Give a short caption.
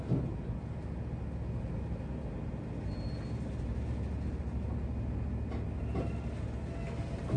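A ship's engine rumbling steadily, heard from inside the wheelhouse.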